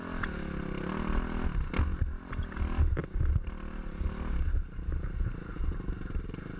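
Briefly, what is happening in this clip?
Dirt bike engine running over rough rock.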